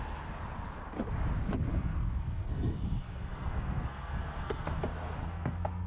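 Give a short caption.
Renault Megane 2's bonnet being shut.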